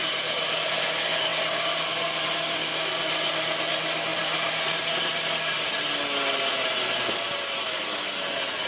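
Large vertical sawmill band saw running and cutting lengthwise through a log, a steady hiss.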